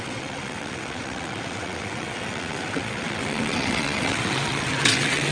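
Street traffic: a steady roadside rumble of passing vehicles, with a vehicle engine's low drone growing louder from about three and a half seconds in.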